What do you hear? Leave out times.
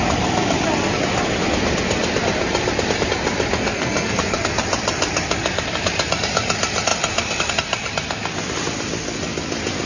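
Loud, steady rushing noise of a fire attack, a hose stream on a burning car and brush fire, with an engine running underneath.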